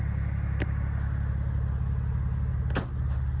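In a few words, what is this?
car engine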